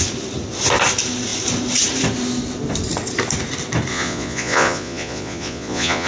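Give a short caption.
Light, irregular crinkling, rustling and small clicks of a paper price tag and its fastener being picked and tugged off a plush dog toy by hand.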